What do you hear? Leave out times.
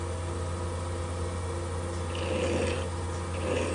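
Hand file stroked against a tungsten button spinning in a metal lathe.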